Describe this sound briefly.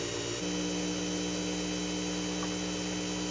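Hercules HCB81B 20V brushless impact driver running flat out with no load, spinning a dyno's pulley and shaft.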